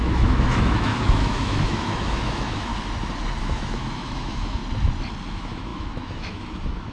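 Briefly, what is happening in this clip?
A passing vehicle.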